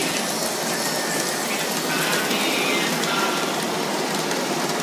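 Bachmann large-scale Pennsylvania model steam locomotive and its cars running past on floor track: a steady rushing rattle of wheels on rails and the running gear.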